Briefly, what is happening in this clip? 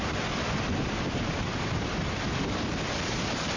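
Pacific Ocean surf breaking over rocks and washing foam up the sand, a steady rushing wash, with wind buffeting the microphone in a low rumble.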